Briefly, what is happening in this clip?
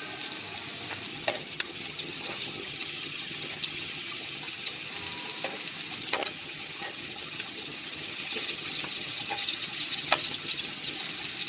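Onions and tomato slices sizzling in oil on a flat iron griddle (tawa), a steady frying hiss with a few sharp clicks of knife and spatula.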